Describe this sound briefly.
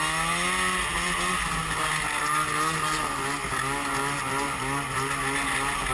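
Snowmobile engine running under way.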